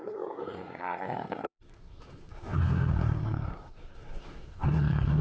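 A dromedary camel calls for about two seconds. After a sudden cut, a tiger roars twice, deep and loud, and the second roar is the longer.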